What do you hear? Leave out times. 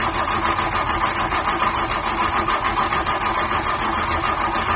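Car starter cranking the engine over and over without it catching: the engine won't start.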